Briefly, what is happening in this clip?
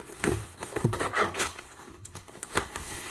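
A folding pocket knife cutting along the taped seam of a polystyrene foam box: irregular scraping and crackling of blade on tape and foam, with a few sharp clicks.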